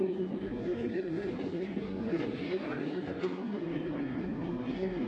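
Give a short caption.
Racing powerboat engines running at speed offshore, a steady engine drone that holds one pitch throughout.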